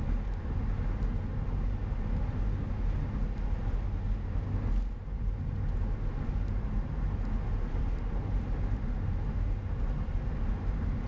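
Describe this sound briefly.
Steady low rumble of road and tyre noise inside a car cabin cruising at highway speed on a concrete roadway.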